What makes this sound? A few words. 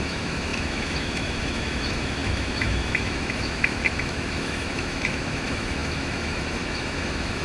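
footsteps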